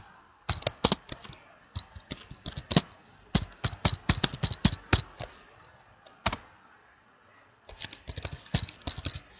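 Typing on a computer keyboard: quick key clicks in several bursts with pauses of about a second between them.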